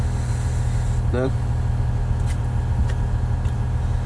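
Caterpillar 980M wheel loader's diesel engine running steadily, a low even hum heard from inside the cab.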